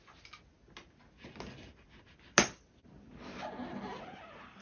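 Unboxing sounds from a cardboard gun box: soft ticks of a craft knife working on the tape, one sharp click about halfway, then a soft rubbing of cardboard as the lid is pushed open.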